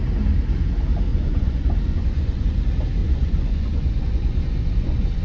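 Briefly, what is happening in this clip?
A motor cruiser's engine running steadily under way: a constant, deep engine noise with no changes in speed.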